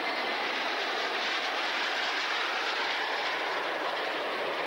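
Turbojet engines of a formation of PZL TS-11 Iskra jet trainers flying overhead: a steady rushing jet noise with no breaks.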